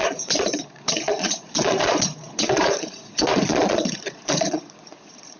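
Two Beyblade Metal Fusion spinning tops, Lightning L-Drago and Storm Pegasus, clashing with each other and against the plastic stadium wall just after launch. It is an irregular run of sharp clacks that dies away about four and a half seconds in.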